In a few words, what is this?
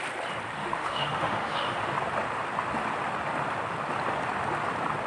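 stream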